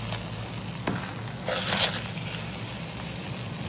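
Spatula stirring and scraping cooked rice in a pot as it dries over the heat, with a faint sizzle; a few scrapes, the loudest about two seconds in.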